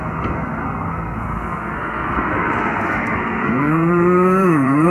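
Steady passing-traffic noise from a street. About two-thirds of the way in, a man's drawn-out closed-mouth "mmm" hum rises, dips and rises again, and becomes the loudest sound.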